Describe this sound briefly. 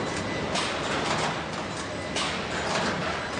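Factory noise of a robotic car-body assembly line.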